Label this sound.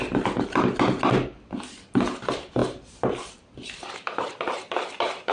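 spoon stirring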